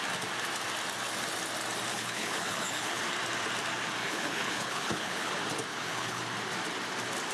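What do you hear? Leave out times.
O-gauge model train running on three-rail track: a steady whirring rumble of motor and wheels with a low hum underneath and occasional clicks.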